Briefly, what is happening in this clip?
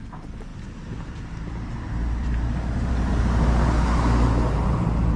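A car passing by on the street.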